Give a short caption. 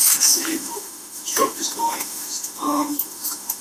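Indistinct talk in a room, broken by scattered sharp clinks and knocks like cutlery and dishes.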